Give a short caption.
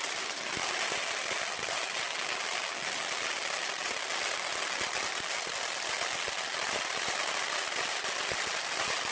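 Ground firework fountain spraying sparks, with a steady hiss and dense crackling.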